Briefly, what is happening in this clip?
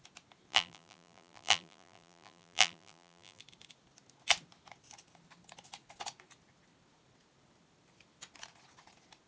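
Small screwdriver prying and scraping at the plastic underside and feet of a Bloody A9 gaming mouse: irregular sharp plastic clicks and brief scratches, a few clicks much louder than the rest.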